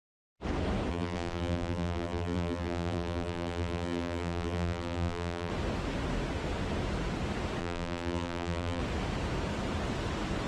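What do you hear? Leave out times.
Small waterfall and stream pouring over rocks.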